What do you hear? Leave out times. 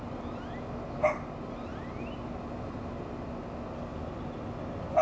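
Short animal calls.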